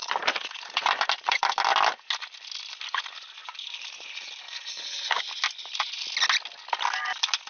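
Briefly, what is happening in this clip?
Hands working a rubber door weatherstrip and plastic interior trim pieces into place on a pickup cab.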